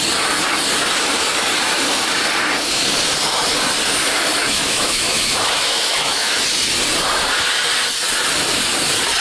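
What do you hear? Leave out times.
Adam's Polishes Air Cannon car dryer blowing a steady, loud stream of air through its hose and nozzle, blowing water out of a wet chrome grille and bumper.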